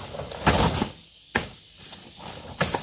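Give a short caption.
Weeds being chopped with a long-handled hand tool.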